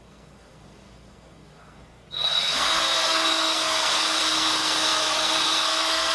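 Power drill running at one steady speed for about four seconds, starting a couple of seconds in and stopping abruptly, as it works into the maple of an Adirondack chair frame.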